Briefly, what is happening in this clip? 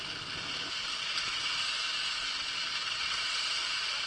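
Steady rush of wind on the camera and tyres rolling over soft, groomed snow as a mountain bike runs downhill, with the frame rattling.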